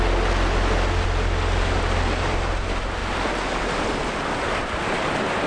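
Surf washing and breaking on a sandy beach, a steady rushing noise. A low rumble runs under it for the first half and dies away about three seconds in.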